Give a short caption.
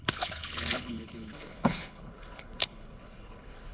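A few sharp knocks and clicks in a small aluminum fishing boat over a low steady hum.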